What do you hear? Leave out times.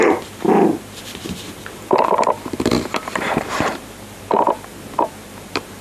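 A 3½-week-old puppy making small growls and grunts in a string of short separate bursts, mixed with rustles and scuffs as it scrambles about on a quilted pad.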